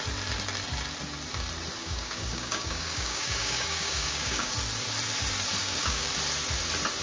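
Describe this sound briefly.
Konjac strips, green peppers and red bell pepper sizzling in oil in a frying pan, tossed and stirred with chopsticks, with scattered clicks of chopsticks against the pan.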